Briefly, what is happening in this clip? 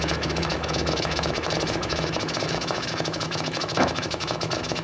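Red-hot metal ball sizzling and crackling against the material beneath it.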